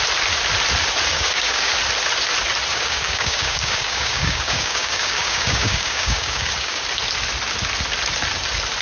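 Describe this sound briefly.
Steady rain falling, an even hiss with scattered drops ticking.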